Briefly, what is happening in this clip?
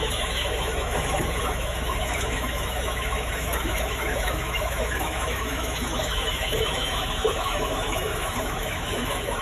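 A steady rush of running water.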